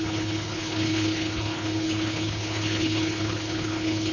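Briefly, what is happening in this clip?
CNC machining center milling prehardened NAK55 mold steel with a two-flute ball end mill: a steady spindle hum and whine under a hiss of cutting noise.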